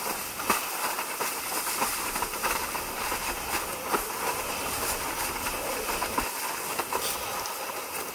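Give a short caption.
Windsurf board planing fast over choppy water: a steady rush of water and spray with many small knocks and slaps as the hull chatters over the chop.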